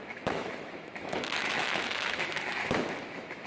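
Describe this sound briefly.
Diwali firecrackers and aerial fireworks going off across a city.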